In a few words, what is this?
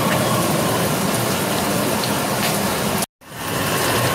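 soapy water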